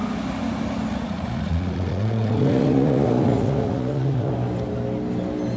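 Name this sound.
fire truck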